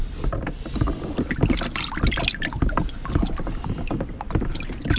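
Scallop shells clicking and knocking against each other and the plastic bucket as they are handled in seawater. The knocks come in a dense, irregular run over a low steady rumble.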